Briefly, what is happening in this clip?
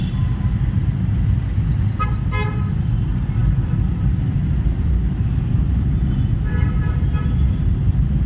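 Heavy road traffic: a steady low rumble of engines.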